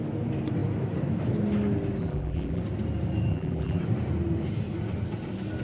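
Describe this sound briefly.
Inside a moving Hino RG bus: the diesel engine running under steady road noise, with the body rattling and clicking.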